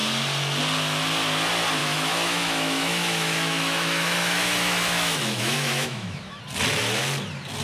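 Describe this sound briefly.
Pro stock pulling tractor's turbocharged diesel engine at full throttle, dragging the weight sled down the track.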